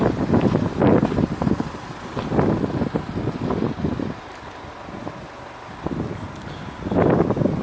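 Wind buffeting the microphone, with irregular rustling and thumps from the handheld camera as it is carried; it goes quieter from about four and a half seconds in and picks up again near the end.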